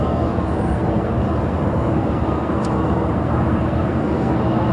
Soundscapes > Urban
St Nazaire-Industrial Bulk Port nice bips faraway
industrie, harbour, Saint-Nazaire, crane, field-recording, port, bulk, boat, work, dock, ambiance, engine, unload, docks, industrial, bip, seagulls, ship